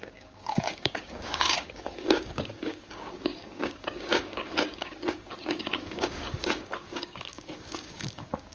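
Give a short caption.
Close-miked ASMR eating sounds: a person chewing crunchy food, with many sharp, irregular crunches from bite after bite.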